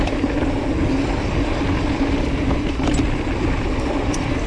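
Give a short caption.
Mountain bike running fast down a dirt singletrack: a steady rush of tyre noise and wind buffeting the camera's microphone, with a constant low hum and a few faint sharp ticks from the bike and trail.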